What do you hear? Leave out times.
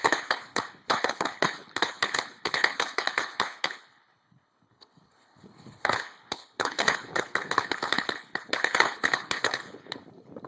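Strings of Cutting Edge ladyfinger firecrackers going off in rapid, dense runs of small sharp cracks.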